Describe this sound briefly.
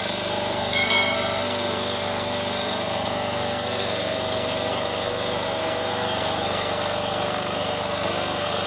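Mindong Weifang GFD7000VA generator's engine running steadily.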